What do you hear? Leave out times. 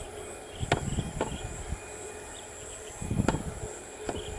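Outdoor field ambience: insects trilling steadily on a thin high note, with a few short bird chirps and irregular low gusts of wind on the microphone.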